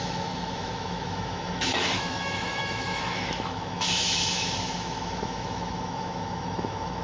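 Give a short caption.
LIRR M7 electric railcar heard from inside its restroom: a steady hum with a constant high whine, with occasional knocks, rattles and short hisses.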